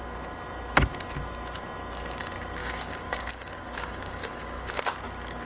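Trading cards and their packaging being handled by hand: one sharp click about half a second in, then a run of small clicks and crinkles.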